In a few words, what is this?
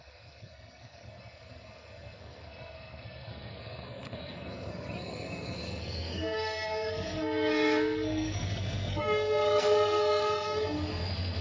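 train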